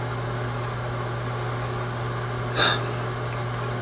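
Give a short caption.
Steady low hum with a faint hiss: room tone.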